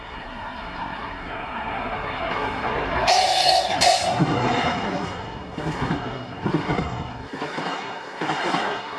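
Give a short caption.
EP20 electric locomotive hauling a double-deck passenger train.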